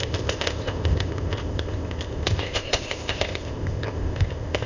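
Typing on a computer keyboard: a quick, irregular run of key clicks as a command is typed, over a faint steady hum.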